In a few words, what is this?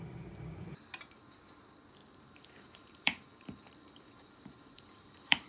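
spoon on bowl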